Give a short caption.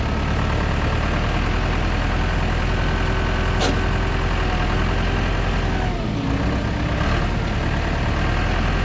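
Heavy equipment diesel engine running steadily, with hydraulic whine rising and falling in pitch as the machine works.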